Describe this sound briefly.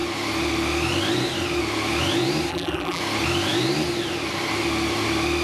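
2020 Yamaha MT-09's 847 cc inline three-cylinder engine running at idle and revved in short throttle blips.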